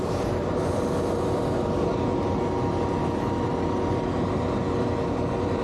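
Steady aircraft turbine noise on an airport apron: a loud, even rumble with a constant high whine running through it.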